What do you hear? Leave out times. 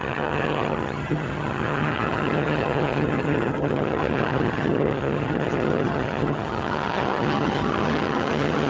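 Boeing 787-9 Dreamliner on final approach with its landing gear down.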